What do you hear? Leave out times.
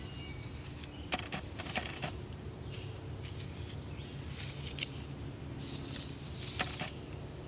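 A stick scratching and scraping through dry, gritty dirt in short intermittent strokes as circles are drawn on the ground.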